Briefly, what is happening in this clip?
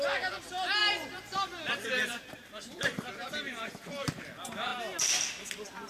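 Youth football players and touchline spectators shouting and calling across the pitch.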